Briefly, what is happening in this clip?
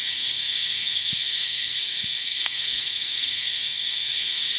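Cicadas calling in chorus: a loud, steady, high-pitched drone that never lets up.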